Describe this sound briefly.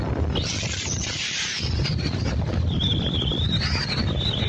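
Wind buffeting the microphone of a camera carried on a moving motorcycle.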